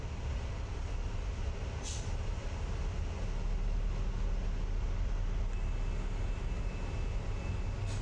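Volvo B10TL double-decker bus under way, heard from inside: its Volvo D10A 9.6-litre six-cylinder diesel running steadily with road noise, and two short hisses, one about two seconds in and one near the end.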